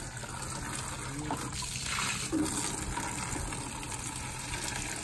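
Rainwater streaming from a rain barrel's spigot into a plastic bucket, a steady pouring and splashing. Two short knocks come about one and a half and two and a half seconds in.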